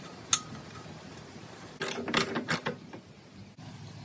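Metallic clicks from hand work on a small gasoline engine as a new spark plug is fitted: one sharp click, then a quick run of four or five clicks.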